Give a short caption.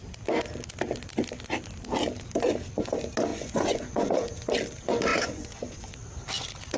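Metal ladle scraping and clinking irregularly against a steel kadai while fried mustard and cumin seeds are stirred and scooped out of the hot oil, with a light sizzle.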